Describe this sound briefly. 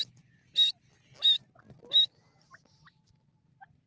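Grey francolin calling.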